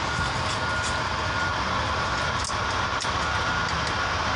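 Steady low rumble of an idling truck engine heard inside the cab, with a faint repeated beep in the background. A few sharp light clicks from a small plastic sauce cup being handled, the loudest about two and a half and three seconds in.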